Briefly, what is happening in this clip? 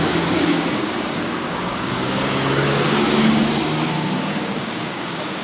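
Street traffic: cars driving past close by, the sound of engines and tyres swelling and fading as each one goes by, three passes in all.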